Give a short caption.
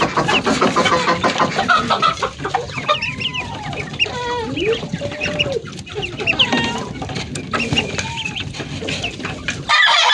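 Farmyard chickens clucking and calling.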